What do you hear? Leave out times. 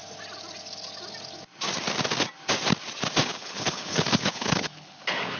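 Loud, rapid metallic rattling.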